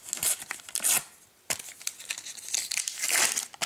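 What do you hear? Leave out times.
Paper wrapper of a Panini sticker packet being torn open and crumpled in repeated crinkling bursts.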